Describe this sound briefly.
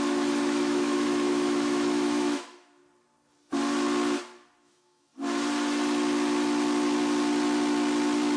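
Multi-chamber steam chime whistle, the restored original whistle of No. 576, blown on steam from Nickel Plate Road No. 765. It sounds a chord of several steady tones with steam hiss in four blasts: long, long, short, long, the grade-crossing signal. All its chambers sound again after repair of the damage that had cut off steam to two of them.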